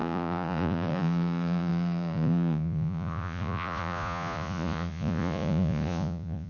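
A Toyota rally car's engine revving up and down hard through a hairpin. Then a second rally car slides with tyre skidding noise and strikes an earth bank, with a few sharp impact thuds about two-thirds of the way in.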